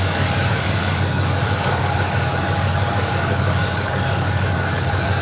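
Diesel-electric locomotive of a shunting freight train running steadily at low power: a constant low hum with a thin steady whine above it, as the container wagons roll slowly.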